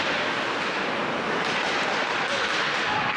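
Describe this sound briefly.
Ice hockey being played in a rink: several sharp scrapes and cracks of skate blades cutting the ice and sticks hitting the puck, over a steady rink din.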